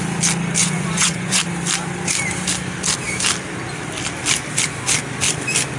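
Hand fish scaler scraping scales off a large whole fish in quick repeated strokes, about two to three a second, over a steady low hum.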